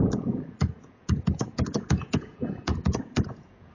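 Typing on a computer keyboard: an irregular run of keystrokes that stops shortly before the end.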